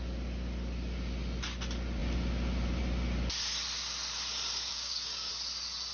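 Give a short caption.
A stick welding arc crackling and hissing steadily over a low hum.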